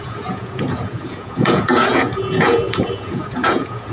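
A metal spatula stirring and scraping whole dry spices (fennel, mustard seeds, cumin) around a kadai, with scattered clicks of metal on the pan. The spices are being dry-roasted to take off their raw taste.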